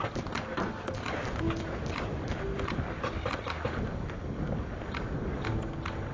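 Paintball markers firing sporadic sharp pops, single shots and short quick clusters, at irregular intervals.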